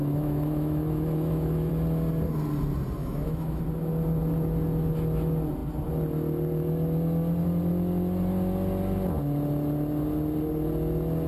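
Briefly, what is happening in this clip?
Inside the cabin of a MINI F56 John Cooper Works, its turbocharged 2.0-litre four-cylinder engine is heard accelerating hard. The pitch climbs steadily through each gear and drops sharply at each of several gear changes.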